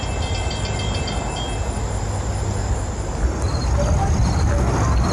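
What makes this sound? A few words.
propeller plane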